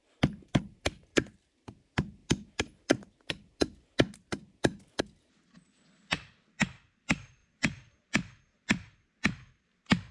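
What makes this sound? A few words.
hatchet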